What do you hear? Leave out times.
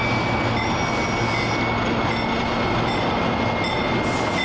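Vintage Alco S2 switcher locomotive, with its turbocharged six-cylinder Alco 539 diesel running, comes up at low speed and passes close by. Loaded freight cars follow it, rolling by with wheel clatter. A high, steady wheel squeal sinks slowly in pitch.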